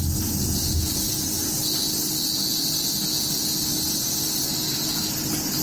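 Insects in the garden making a steady, high-pitched drone, with a few soft low knocks in the first second.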